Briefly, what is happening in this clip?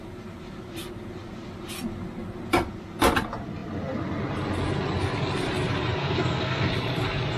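Spaghetti with peppers and chicken frying in a nonstick pan on a gas stove.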